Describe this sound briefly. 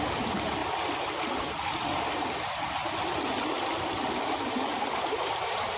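Shallow river rushing steadily over rocks.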